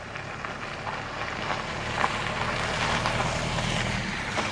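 A Vauxhall Vivaro campervan driving slowly across a gravel car park and passing close by, its tyres crunching on the loose gravel over the low running of its engine. The sound grows louder over the first few seconds as the van approaches.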